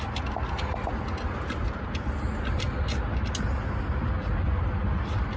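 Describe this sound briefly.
Light clicks and taps of hands working at an open Chevy distributor.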